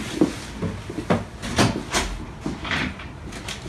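Several scattered knocks and rustles, about five sharp ones over four seconds, as people move about and handle their bags and things.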